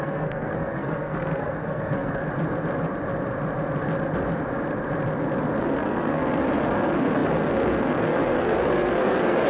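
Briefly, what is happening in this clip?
Steady running noise of a passenger train heard from inside the carriage, a loud rumble with a constant hum of several tones.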